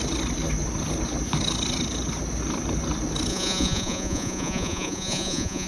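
Domestic cat purring softly and steadily while its chin is being scratched, a sign of contentment.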